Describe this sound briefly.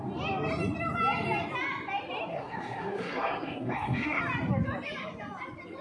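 Children's voices chattering and calling out as they play, several at once.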